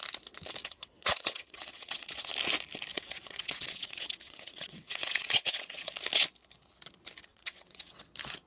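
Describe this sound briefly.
A foil Pokémon trading-card booster pack being torn open and its crinkly wrapper handled.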